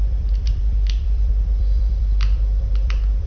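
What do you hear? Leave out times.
Scattered light clicks of a small screwdriver working the three back screws of a plastic SafeLife personal alarm pendant.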